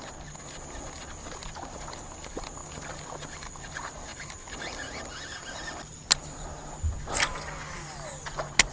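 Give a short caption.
Fishing rod and reel in use on the water. A surface lure is worked with faint splashes and clicks.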